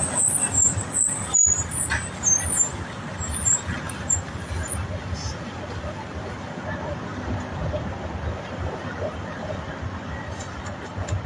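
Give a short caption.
Outdoor ambience: a steady low rumble like distant road traffic.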